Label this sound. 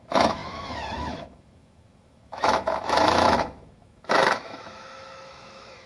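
impact wrench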